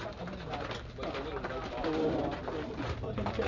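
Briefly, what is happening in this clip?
Ambient sound in a baseball dugout: indistinct low chatter of players talking.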